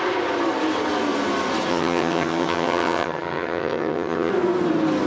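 A pack of racing superbikes running at high revs, several engine notes overlapping and sliding down in pitch.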